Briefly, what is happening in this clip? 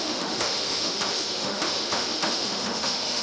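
Matachines dance percussion: hand rattles shaking and dancers' stamping steps make a dense, rhythmic clatter.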